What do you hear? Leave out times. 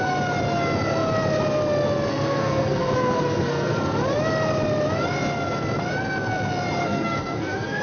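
Fire truck's mechanical siren heard from inside the cab: wound up and held at a steady high pitch.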